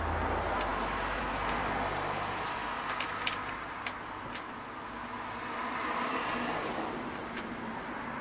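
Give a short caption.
Steady road-traffic noise.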